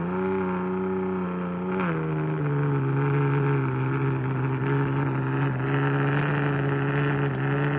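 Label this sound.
car engine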